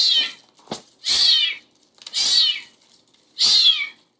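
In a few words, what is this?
cat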